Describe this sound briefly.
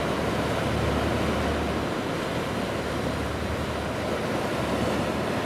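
Steady seaside wind and water noise: gentle waves washing, with wind buffeting the microphone in low rumbles that come and go.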